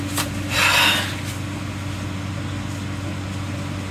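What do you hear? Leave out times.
Steady low room hum.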